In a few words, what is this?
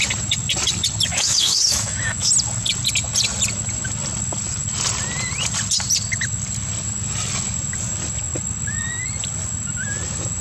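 monkey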